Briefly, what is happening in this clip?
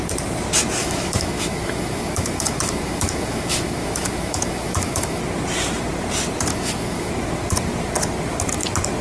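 Typing on a computer keyboard: irregular runs of short key clicks as a web address is entered.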